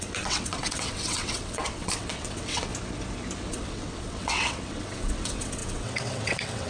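Scattered light clinks and taps as sofrito is scooped from a plastic tub into a large metal cooking pot, with a few louder clinks near the end.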